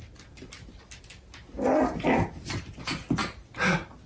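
Puppies at play making small growls and yips in short bursts, starting about two seconds in and coming again near the end.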